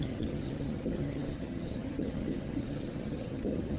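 Dry-erase marker writing a word on a whiteboard: a string of faint, short strokes of the felt tip rubbing across the board.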